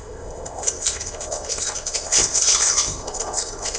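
Light clinks and clatter of small metal parts and tools being handled on a workbench, a quick run of clicks a little past the middle, over a steady low hum.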